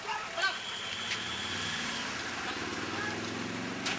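Truck engine running steadily, with crowd voices and shouts in the first second and a high steady whistle-like tone lasting about a second and a half.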